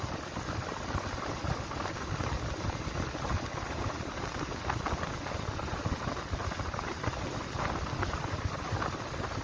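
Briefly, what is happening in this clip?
Bajaj Pulsar 150's single-cylinder engine running steadily at a cruise of about 55 km/h, mixed with a steady rush of wind and road noise.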